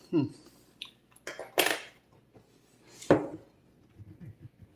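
Metal fork knocking against a mixing bowl and then laid down on the countertop: three sharp clinks about a second and a half apart, the loudest a little under two seconds in.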